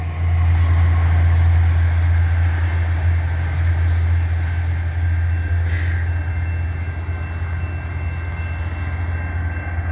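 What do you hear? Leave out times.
Rocky Mountaineer passenger train moving away after passing: a low rail rumble that slowly fades.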